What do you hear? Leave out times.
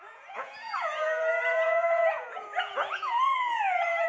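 A group of coyotes howling together, several voices overlapping, each holding a note and sliding up and down in pitch.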